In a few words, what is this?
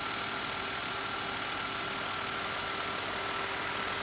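car engine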